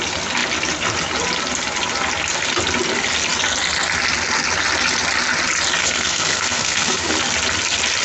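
Batter-coated fish pieces deep-frying in hot mustard oil: a steady fine sizzle full of tiny crackles.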